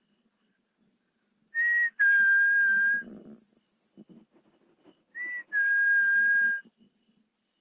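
A two-note whistle, a short higher note followed by a longer steady lower one, sounded twice about three and a half seconds apart. Crickets chirp in a steady pulse underneath.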